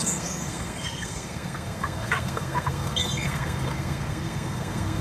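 A flock of gulls squabbling over scattered French fries: a few short, faint calls and chirps, clustered around the middle, over a steady low hum.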